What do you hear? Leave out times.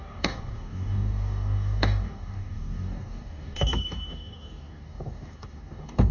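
A Toyota Yaris engine, heard from inside the cabin, running with its freshly replaced drive belt tensioner, a low rumble that swells several times as the car is put in reverse and moved. Sharp clicks from the gear selector and a few short beeps come through it.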